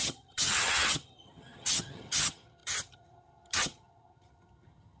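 Pressurised spray hissing in six short bursts. The second burst is the longest, about half a second, and the last comes a little before four seconds in.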